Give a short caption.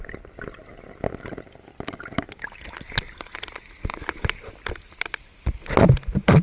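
Rain on a swimming pool heard from under the water: faint, scattered ticks and clicks of drops striking the surface overhead.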